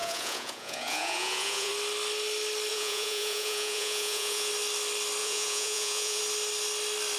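Sliding compound miter saw's motor spinning up about half a second in, rising in pitch, then running steadily at speed with the blade not yet in the wood. A dust extractor hisses along with it.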